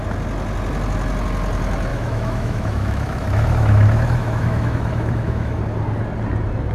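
Engine of an olive-green military utility vehicle running as it drives slowly past close by, a low hum that swells to its loudest about three and a half seconds in and then eases off.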